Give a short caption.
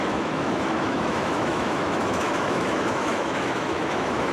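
Freight train of loaded tank cars rolling past at speed, its steel wheels running over the rails in a steady, loud clatter and rumble.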